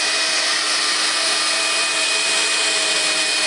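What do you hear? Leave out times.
Vax Air Cordless upright vacuum cleaner running on its battery, its motor humming steadily as it picks up scattered grains and dust from a tiled floor.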